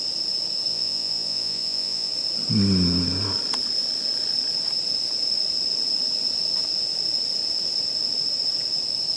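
A night-singing insect, a cricket-type caller, keeping up one unbroken, steady high-pitched trill. About two and a half seconds in, a man makes a brief low vocal sound.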